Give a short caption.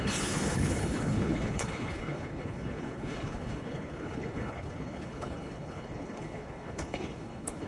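Diesel-hauled excursion train rolling past, its wheels clicking over rail joints in a regular rhythm and the rumble fading as it draws away.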